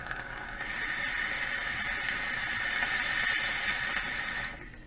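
An OBS Engine RTA atomizer's single Clapton coil sizzling, with air hissing through the deck, as a long drag is taken on the vape at about 40 watts. The hiss dips briefly about a second in, then runs steadily and stops suddenly near the end.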